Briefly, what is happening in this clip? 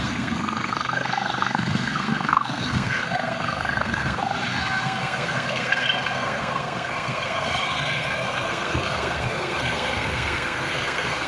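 Eurocopter AS365 Dauphin helicopter with twin turboshaft engines running at takeoff power, the turbines and rotor making a steady whine and hum as it lifts off the pad and climbs away.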